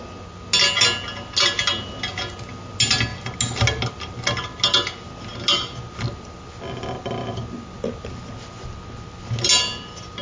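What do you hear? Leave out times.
Socket ratchet clicking in short runs with pauses between, as lock nuts are snugged on the bolts that hold the blades of a Jiffy STX ice auger cutting head; they are not yet fully tightened.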